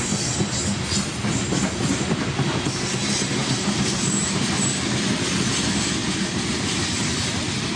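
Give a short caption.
Freight train rolling along the track close by.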